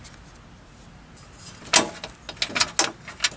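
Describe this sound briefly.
Bolts and a nut being fitted and hand-threaded onto a metal AC bracket under a car's front end.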